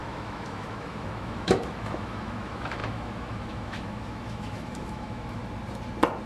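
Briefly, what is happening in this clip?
Kitchen handling sounds.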